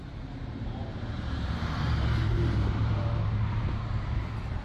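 A road vehicle passing by, its low engine and tyre noise swelling to a peak in the middle and fading away again.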